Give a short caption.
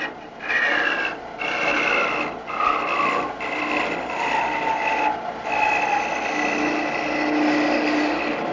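Parting tool cutting into spinning wood on a lathe: a steady scraping with a whistling tone that slowly falls in pitch.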